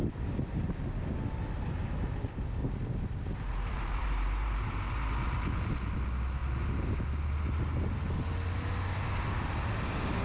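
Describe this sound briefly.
A semi-truck's diesel engine running steadily at road speed, with tyre and road noise.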